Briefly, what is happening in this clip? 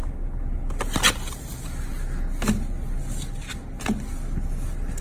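Cardboard guild-kit packaging being handled: scattered light taps, clicks and scrapes as it is opened, moved and set down on a cloth playmat.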